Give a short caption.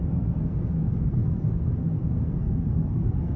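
Steady cabin noise inside an Airbus A350-900 in flight: a constant low hum from its Rolls-Royce Trent XWB engines and the airflow, unchanging throughout.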